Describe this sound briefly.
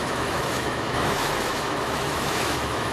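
Electric bakery dough-kneading machine running steadily, its motor and hook churning flour and water in the steel bowl during the early kneading stage.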